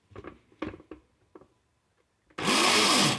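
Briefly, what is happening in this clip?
Oster blender with a glass jar grinding dry cereal into crumbs. A few light clicks come first as it is handled.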